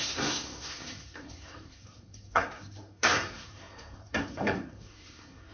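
Steel ladle scraping and stirring a thick vegetable mash in a non-stick wok: a longer scrape first, then several short scrapes and knocks against the pan.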